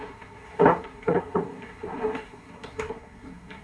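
Handling sounds of a nylon string being wound onto a classical guitar's tuning roller: a few short clicks and knocks in the first half, a couple with a brief ring, then quieter fiddling.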